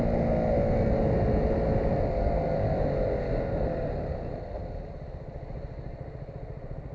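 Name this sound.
vehicle engine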